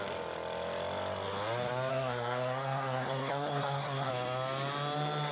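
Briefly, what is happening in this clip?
Echo 2620T two-stroke string trimmer running with .105 line, its revs rising and falling as it cuts grass.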